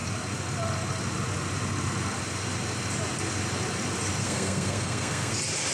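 Steady low running noise of a tractor's diesel engine idling. A loud hiss starts near the end.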